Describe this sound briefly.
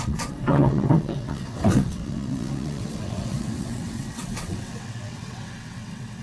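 Siemens Avenio low-floor tram at a stop: a steady low hum.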